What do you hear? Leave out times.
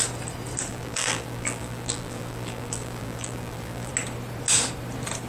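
Close-up eating sounds of snow crab legs: scattered wet smacks, sucking and sharp clicks as meat is sucked and pulled from the shell and chewed. A steady low hum runs underneath.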